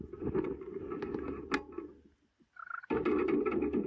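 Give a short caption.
Turkey yelping and clucking: fast runs of yelps with short breaks.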